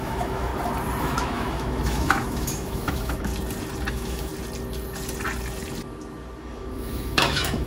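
Tongs lifting wet spaghetti from a stainless steel pot onto a platter: faint dripping and wet slithering, with a few light metal clicks, several close together near the end.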